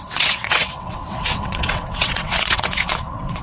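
Small plastic bags of diamond-painting drills crinkling as they are handled and cut apart with scissors, in short irregular rustles and snips.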